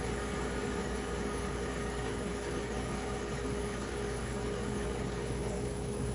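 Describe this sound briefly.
A woodworking machine milling cherry wood, running with a constant hum.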